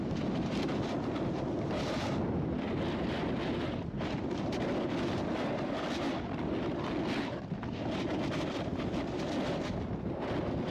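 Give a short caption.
Heavy wind buffeting the microphone while riding downhill at speed on snow, with the rush of sliding and irregular scrapes as edges bite the snow.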